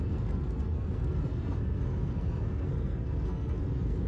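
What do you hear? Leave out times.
Airbus A319 jet engines at takeoff thrust together with runway rumble, heard from inside the cabin over the wing: a loud, steady, low rumble through the takeoff run and liftoff.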